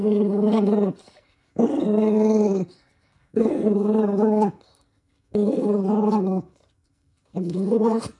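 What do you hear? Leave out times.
Toy poodle growling angrily at having socks put on its paws.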